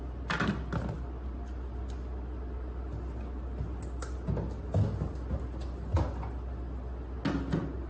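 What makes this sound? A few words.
food containers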